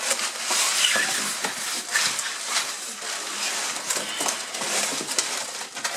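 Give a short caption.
Cardboard scraping and plastic packing straps and wrap rustling and crinkling as hands pull packing material out of a cardboard shipping box, with many small clicks and knocks.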